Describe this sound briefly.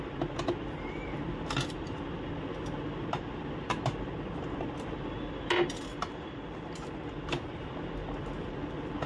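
Scattered clicks and light knocks of plastic printer parts and hand tools being handled while an Epson L130's ink tank unit is unfastened and set down.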